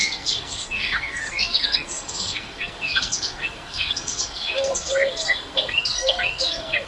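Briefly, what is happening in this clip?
Small songbirds chirping and twittering to each other: a dense, continuous run of short, high calls and trills.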